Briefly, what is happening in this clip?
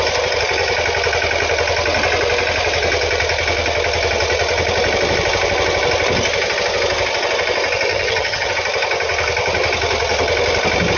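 Mahindra Yuvraj mini tractor's single-cylinder diesel engine running steadily under load while pulling a mouldboard plough through the soil.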